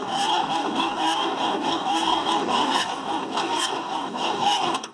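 Starter cranking the MWM diesel engine of a Massey Ferguson 85X tractor, turning it over steadily for about five seconds without it catching, then stopping near the end. The injector lines are cracked open to bleed air from the fuel system after five years standing.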